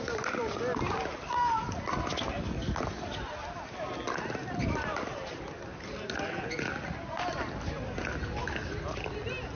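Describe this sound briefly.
Pickleball paddles hitting a plastic ball in play, a series of sharp pops at irregular intervals, over indistinct voices chattering in the background.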